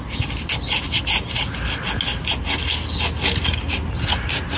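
Surface-prep towelette in its packet rubbed quickly back and forth on rear window glass: a run of short scrubbing strokes, a few a second, over a low steady rumble.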